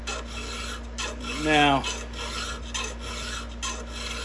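Hand file rasping in repeated strokes across a chainsaw chain's cutter, square-filing a .325 chain. A brief rising hum a little under two seconds in is louder than the filing.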